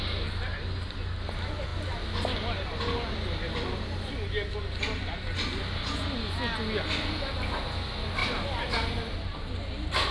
福澳碼頭, Nangan Township - walk into the cabin
In the dock, walk into the cabin